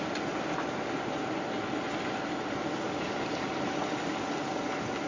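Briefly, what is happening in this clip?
Volvo 740 drifting on snow: engine held at steady revs with its tyres spinning and hissing on the snowy surface.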